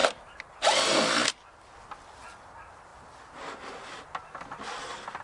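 Cordless drill with an 11/32-inch bit boring through the plastic wall of a 5-gallon bucket: two short bursts, then one loud run of under a second about a second in, followed by fainter scattered noises.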